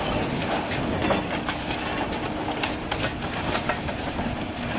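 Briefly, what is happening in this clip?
Log Max 7000XT harvester head on a Kobelco excavator carrier processing radiata pine: the diesel engine and hydraulics run steadily under load while the feed rollers and delimbing knives work the stems, with frequent sharp cracks and knocks of snapping branches and wood.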